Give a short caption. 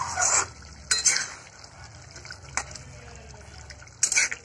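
Spatula scraping and knocking against a cooking pan while stirring a thick fish curry, in two bursts.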